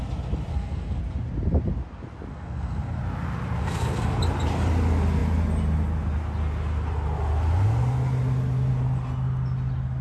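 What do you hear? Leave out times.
Double-stack intermodal freight cars rolling past with steady wheel-on-rail rumble.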